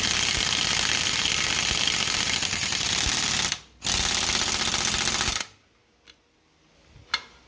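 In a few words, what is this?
impact wrench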